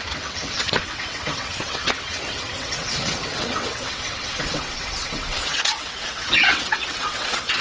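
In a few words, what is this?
pouring liquid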